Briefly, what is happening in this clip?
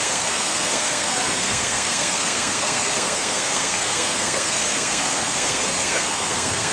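Waterfall pouring over a rock ledge close by: a loud, steady, unbroken rush of falling water.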